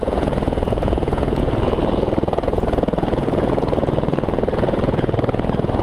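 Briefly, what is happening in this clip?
Eurocopter AS350 B3+ Écureuil single-turbine helicopter hovering low over the pad, its main rotor beating with a deep steady throb over the turbine's rushing noise.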